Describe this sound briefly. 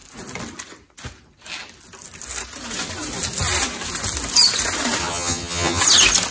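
Split firewood pieces knocking as they are set into a hand-crank firewood bundler's steel cradle, a few separate thunks.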